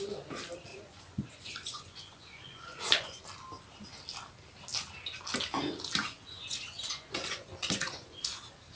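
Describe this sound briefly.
Close eating sounds: chewing, wet lip smacks and fingers squishing rice with curry on steel plates, heard as irregular soft clicks and smacks.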